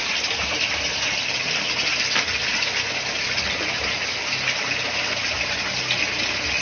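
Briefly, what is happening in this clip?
Steady water bubbling from an aquarium air line and air stone aerating a goldfish pond.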